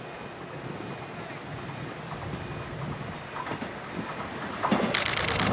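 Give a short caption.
JR 183 series electric multiple unit passing at speed.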